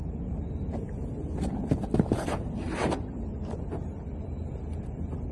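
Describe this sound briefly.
Shoes shuffling and scraping on a concrete tee pad during a disc golf run-up and throw.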